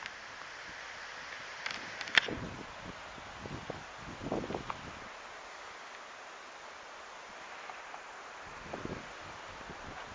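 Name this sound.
wind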